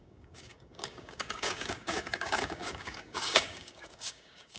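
Paper and card rustling and scraping, with light knocks, as notebooks and packaging are handled. The noise is dense and irregular, loudest about three and a half seconds in, and dies away near the end.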